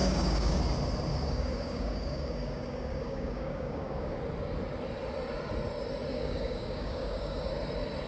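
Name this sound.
train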